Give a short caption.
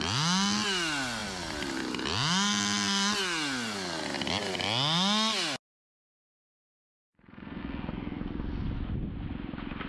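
Two-stroke chainsaw cutting through the limbs of a felled conifer: revs climb and fall again and again with each cut, settling back to a steady idle between cuts.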